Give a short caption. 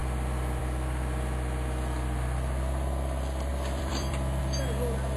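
Diesel engine of a John Deere digger running steadily while it holds a chained concrete block.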